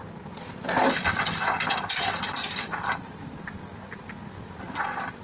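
Light clicks and rustles of fingers dropping pomegranate seeds and fruit pieces into a plastic tray of liquid jelly. They come as a cluster of small taps for a couple of seconds, starting about half a second in, and a few more soft ticks come near the end.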